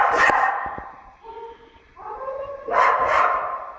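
A young puppy barking: two sharp barks right at the start and two more about three seconds in.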